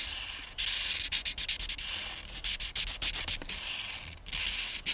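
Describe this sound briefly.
Colouring strokes on paper: a colouring tool rubbed quickly back and forth across a page in short scratchy strokes, with a few brief pauses.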